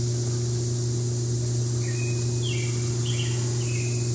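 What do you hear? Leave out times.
Summer woodland ambience: a steady high-pitched insect drone.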